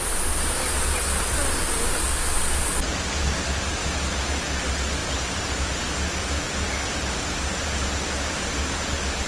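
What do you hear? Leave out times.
Honeybees buzzing close by, the buzz wavering in pitch as they fly past, over a steady high-pitched insect drone.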